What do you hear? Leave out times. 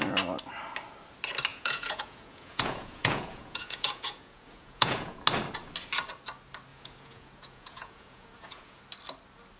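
Steel clutch parts of a Ford C4 automatic transmission clinking and tapping as they are handled and fitted into the clutch drum by hand.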